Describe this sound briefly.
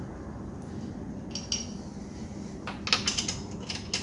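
Light metallic clinks and clicks, scattered and irregular, from hand tools and hardware being handled while a car's wheel is refitted. A steady low hum runs underneath.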